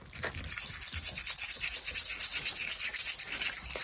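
A toothbrush scrubbing a dog's teeth, with rapid, even back-and-forth strokes starting about half a second in.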